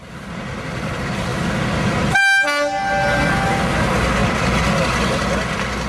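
Train running with a rumble that builds up, then a two-tone horn about two seconds in: a short high note followed by a lower note that dies away. The rumble carries on and begins to fade near the end.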